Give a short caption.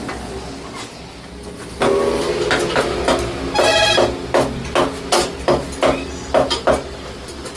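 Steel T-bar handle of a tyre screw press clinking against its threaded rod as it is turned.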